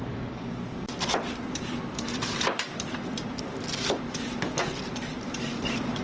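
Kitchen knife chopping iceberg lettuce on a cutting board: a handful of sharp, separate strikes, with leaves being handled between them. A steady low hum runs underneath.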